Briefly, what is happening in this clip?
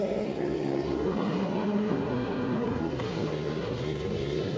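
2017 Ducati Monster 1200S's L-twin engine at track speed, its pitch climbing as it accelerates and falling away as it slows for corners, several times over, with steady wind rush on the microphone.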